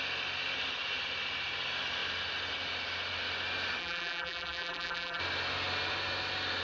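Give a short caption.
John Deere 8360RT tracked tractor's 9-litre six-cylinder diesel running steadily under load as it pulls an eight-furrow reversible plough through heavy soil, a constant low drone with a faint high whine over it.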